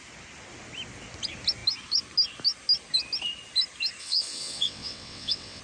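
Baby chick peeping: a quick run of short, high peeps, about three a second, starting about half a second in and tailing off near the end.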